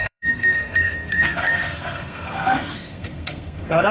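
Bicycle bell rung rapidly with the thumb, about four or five rings a second, stopping about halfway through.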